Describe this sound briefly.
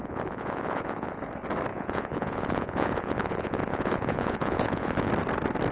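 Wind rushing over a helmet-mounted camera microphone on a moving motorcycle, with the engine running underneath.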